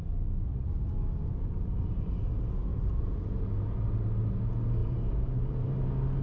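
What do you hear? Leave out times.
Nissan Micra K11 under way, heard from inside the cabin: a steady low rumble of engine and tyre noise.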